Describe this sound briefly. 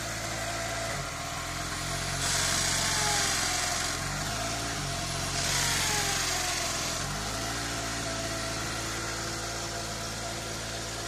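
Small two-stroke biogas-fuelled generator engine running steadily.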